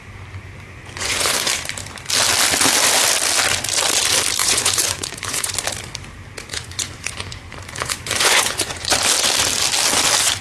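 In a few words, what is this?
plastic wrapping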